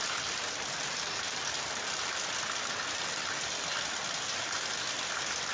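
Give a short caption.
Heavy rain falling steadily on trees and the ground: a dense, even hiss of countless drops that does not let up.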